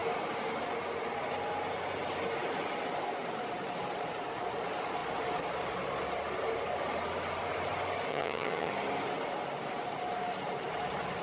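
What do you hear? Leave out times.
Cab noise of an M35A2 2½-ton cargo truck driving on the road, heard from inside the cab: its turbocharged multifuel diesel engine and drivetrain run steadily.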